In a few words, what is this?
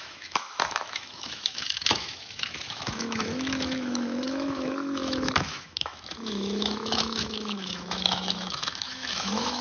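child's voice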